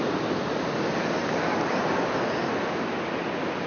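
Ocean surf breaking on a reef: a steady, even wash of waves and whitewater.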